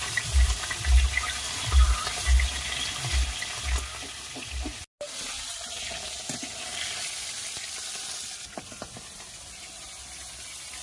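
Pieces of char koda river fish sizzling as they shallow-fry in hot oil in an aluminium wok, with a metal spatula scraping and tapping as they are turned. Repeated low thumps sound in the first half, and the sound cuts out for a moment about halfway through.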